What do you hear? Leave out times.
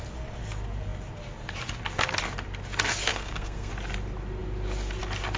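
Paper rustling and crinkling as sheets are handled, in short scattered bursts.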